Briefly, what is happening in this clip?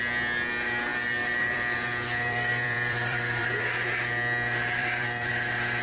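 Electric hair clippers running with a steady, unbroken buzz as they shave a head down to bald.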